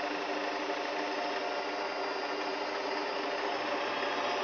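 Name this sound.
sewing machine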